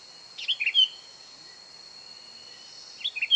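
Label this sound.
bulbul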